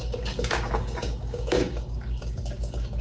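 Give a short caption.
A metal ladle clinking and knocking against the inside of a large glass jar as a fruit drink is stirred, in irregular clinks.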